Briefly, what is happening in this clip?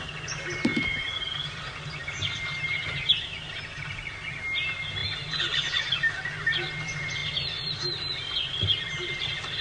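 Small songbirds chirping and calling, many short chirps and brief whistles overlapping throughout, over a low steady rumble.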